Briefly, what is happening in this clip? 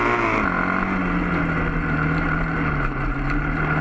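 Motorcycle engine heard from on board, running continuously, its revs rising and falling again and again with the throttle.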